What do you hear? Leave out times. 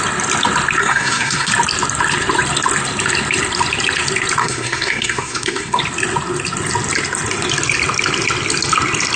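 Indoor tabletop waterfall fountain running: a thin stream of water spills from its spout and splashes steadily into the basin below.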